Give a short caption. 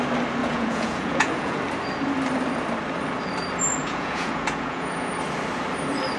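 Volvo B10BLE single-deck bus heard from inside the saloon.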